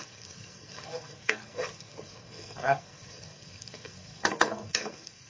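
Chopped onion and garlic sizzling in hot oil in a nonstick frying pan, stirred with a metal utensil. A few sharp clicks of metal against the pan come about four and a half seconds in.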